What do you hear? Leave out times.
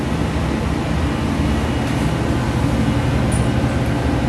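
Steady low hum and rumble of a passenger elevator cab travelling down and coming to a stop, heard from inside the car.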